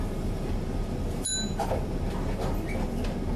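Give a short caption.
Interior running sound of an Isuzu KC-LV380N one-step diesel city bus. The engine idles while the bus stands.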